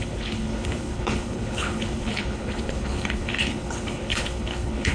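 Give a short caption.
A spoon stirring and mashing mayonnaise-dressed potato salad in a stainless steel bowl: soft wet squishing with irregular light clicks of the spoon against the metal, over a steady low hum.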